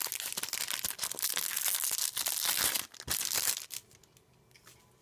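Foil wrapper of an Adrenalyn XL Euro 2016 trading-card pack being torn open and crinkled by hand. It makes a dense crackling rustle that stops about three and a half seconds in.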